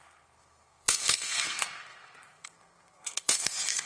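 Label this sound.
gunshot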